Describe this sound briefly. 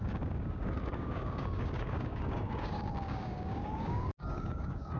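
Siren wailing in repeated rising and falling sweeps over the steady noise of a motorcycle riding at speed.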